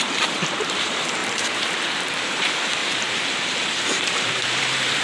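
Shallow river flowing over stones: a steady rushing of water.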